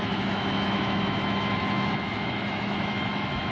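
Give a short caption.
Smoke-exhausting fire-fighting robot's engine and large exhaust fan running steadily.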